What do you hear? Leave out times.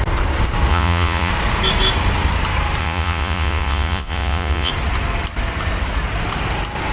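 Busy road traffic: a steady rumble of engines and tyres.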